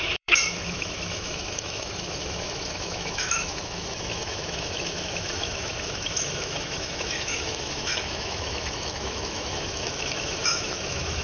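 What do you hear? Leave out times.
Aloo baingan curry simmering in a steel pot: a steady low hiss, with a few scattered light clicks and scrapes.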